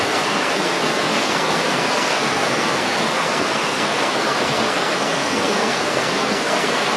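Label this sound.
stream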